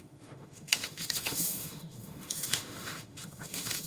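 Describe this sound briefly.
A sheet of paper being handled and folded in half on a tabletop: quiet rustling and crisp creasing, with scattered sharp crackles.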